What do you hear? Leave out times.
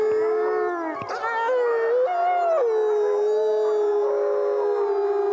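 A pack of gray wolves howling in chorus: several voices overlap in long, held howls that slide up and down in pitch.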